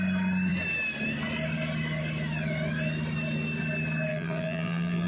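Winch on a mud-covered 4x4 pickup pulling it through deep mud, its motor whining with the vehicle's engine running under it. The steady low hum drops in pitch about half a second in, as if the load comes on, and rises again near the end, with a higher wavering whine over it.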